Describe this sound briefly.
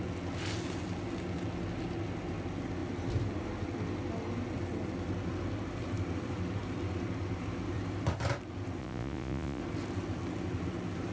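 Leafy greens cooking in a hot wok: a steady sizzle with a low hum under it. A plastic spatula clicks and scrapes against the wok a few times.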